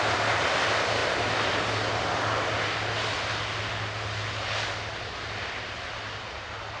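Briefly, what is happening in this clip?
Airbus A400M Atlas's four TP400 turboprop engines running with propellers turning, a loud steady low propeller drone under dense engine noise.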